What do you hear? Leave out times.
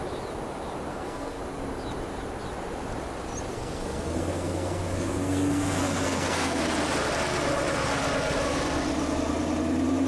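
2019 Camaro SS's 6.2 L V8, breathing through long-tube headers and a catless X-pipe, driving figure eights.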